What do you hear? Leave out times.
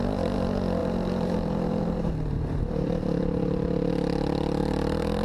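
Off-road vehicle engine running while riding a dirt trail, its pitch rising and dropping several times as the throttle and gears change.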